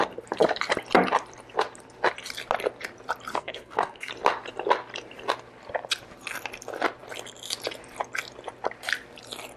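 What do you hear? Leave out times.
Close-miked chewing of kare-kare (vegetables and beef in thick peanut sauce) eaten by hand: wet mouth sounds and crunches from the vegetables, in quick, irregular clicks and pops throughout.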